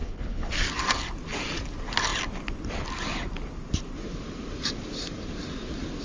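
Scattered rustling, scraping and crunching close by, with a few sharp clicks; the loudest bursts come between about a half and two seconds in.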